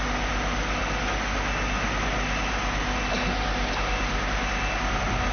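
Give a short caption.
Fenghua DS-60 fog cannon running steadily: its fan blowing and water mist hissing over a low engine hum.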